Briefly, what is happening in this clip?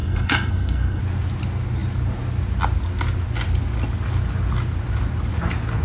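Close-up eating sounds: chewing of roast pork and winged beans, with frequent sharp clicks of chopsticks and a metal spoon against a ceramic plate. A steady low hum runs underneath.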